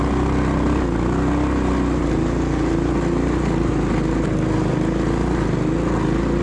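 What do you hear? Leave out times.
Predator 212cc single-cylinder engine of a Coleman CT200U-EX mini bike, governor still in place, running under throttle through a custom exhaust.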